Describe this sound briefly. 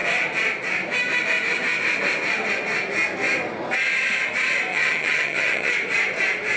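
A competition duck call blown in a rapid, continuous run of quacks.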